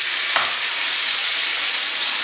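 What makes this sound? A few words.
frying chicken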